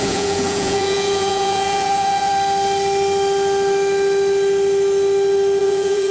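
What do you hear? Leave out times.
CNC router spindle whining at a steady high pitch as its bit cuts outlines into an MDF board, over a constant hiss of cutting noise.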